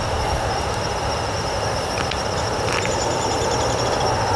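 Steady high-pitched chirring of crickets and other field insects, with two short clicks about two and three seconds in.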